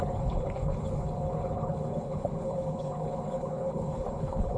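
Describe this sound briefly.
Underwater sound in a swimming pool picked up by a camera below the surface.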